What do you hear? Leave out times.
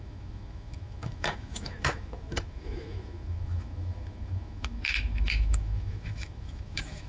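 Scattered light clicks and taps of a small screwdriver working on an opened smartphone's internal parts.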